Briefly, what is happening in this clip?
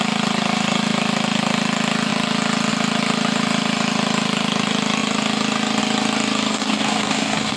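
Small rebuilt single-cylinder lawnmower engine running steadily, still burning off a lot of oil left in its muffler.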